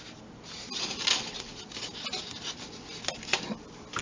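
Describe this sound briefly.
Hands rubbing and pressing a wet egg roll wrapper against a foam plate: uneven soft scraping and rubbing, with a few light knocks.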